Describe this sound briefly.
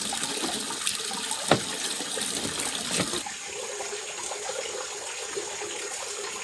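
Steady trickling of water.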